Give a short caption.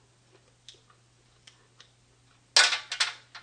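Boiled shellfish shell being cracked open by hand: a few light clicks and taps.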